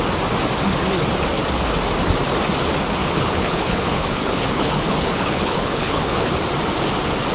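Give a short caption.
Heavy rain pouring steadily onto a wet street and pavement: a dense, even hiss of splashing drops.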